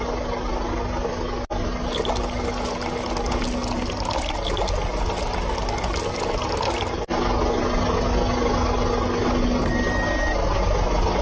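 Water pouring and splashing into a small basin and into a toy dump truck's plastic bed, with a steady low hum underneath. The sound breaks off for an instant twice.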